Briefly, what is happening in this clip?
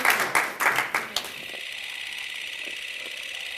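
Audience applauding.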